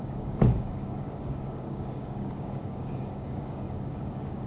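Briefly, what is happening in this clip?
Airbus H125 police helicopter flying past, its three-bladed main rotor and single turboshaft engine making a steady drone.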